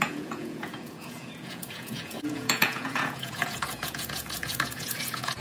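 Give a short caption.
Gram flour (besan) batter being stirred in a bowl, with faint scattered clicks of the utensil against the bowl as water is worked in to make a thick batter.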